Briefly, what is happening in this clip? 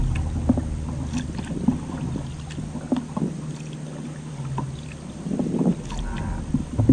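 Kayak paddling: the paddle blades splash and drip water with each stroke, with a few sharp knocks on the wooden kayak over a steady low rush of water along the hull.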